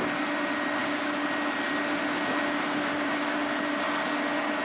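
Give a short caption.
Firefighting hoses spraying water at full flow, a loud steady rush, over a running engine with a steady pump-like whine.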